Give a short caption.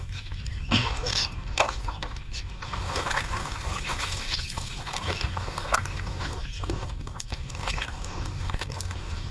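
Sea water lapping and splashing close by.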